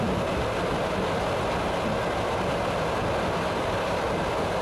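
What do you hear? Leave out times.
ET2M electric commuter train running steadily along the line: an even, continuous rush and rumble of wheels on rails.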